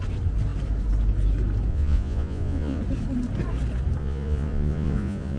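Indistinct chatter from a group of people walking together, over a steady low rumble.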